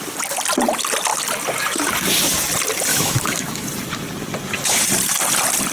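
Hooked pike splashing at the water's surface as it is reeled in to the boat, loudest over the last couple of seconds, after a sharp knock about half a second in.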